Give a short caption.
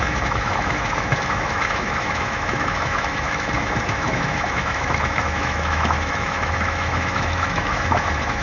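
Garden pond water bubbling up steadily at the surface from a submerged pump outlet, a continuous gurgle.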